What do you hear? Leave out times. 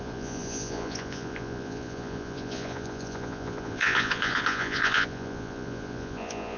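Kitchen handling sounds over a faint steady hum.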